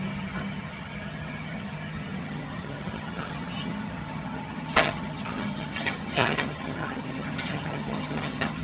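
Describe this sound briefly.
Diesel engines of a Komatsu PC200 and a Kobelco hydraulic excavator running steadily while they dig.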